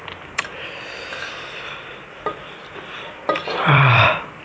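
A few faint clicks of a metal fork against a ceramic plate, then near the end a man's voiced sigh that falls in pitch.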